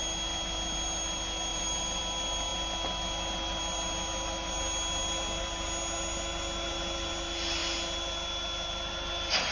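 Cheap electric airbed pump running steadily on the valve of an inflatable boat's tube, a constant whine with several steady tones and a rush of air. Near the end there is a click and the lowest tone stops.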